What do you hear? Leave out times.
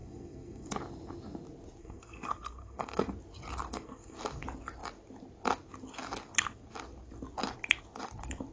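Close-miked crunching and chewing of a hard candy-shelled chocolate egg: many sharp, irregular crunches as the shell breaks between the teeth.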